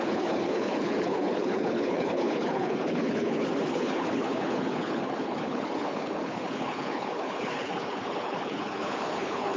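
Steady rush of road traffic on a city street, a little louder in the first half and easing off slightly toward the end.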